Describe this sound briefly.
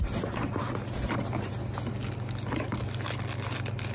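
Handling noise from a plastic wall charger and its detachable plug heads being taken out of their packaging and fitted: scattered clicks and taps with stretches of rustling.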